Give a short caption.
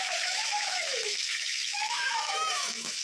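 Curry leaves and spices dropped into hot oil in an aluminium kadai, hissing and crackling sharply at once.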